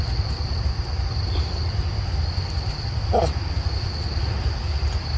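Two short, low grunts from a macaque, about four seconds apart, over a steady high-pitched insect drone.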